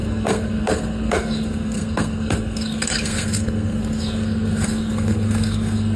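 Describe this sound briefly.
Machete blade chopping into the fibrous leaf sheaths of a coconut palm heart, cutting away the hard outer leaves to reach the soft heart.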